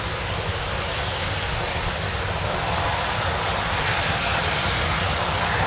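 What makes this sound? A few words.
steam locomotive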